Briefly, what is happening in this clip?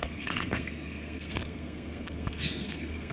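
Paper CD booklet being handled and its pages flipped.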